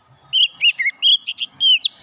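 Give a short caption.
Oriental magpie-robin (kacer) singing.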